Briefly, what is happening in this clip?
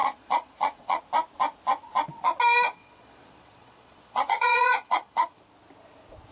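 Hens cackling loudly.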